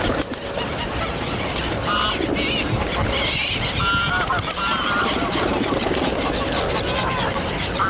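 Canada geese honking in short, scattered calls, mixed with other waterbirds calling, over a steady background rush.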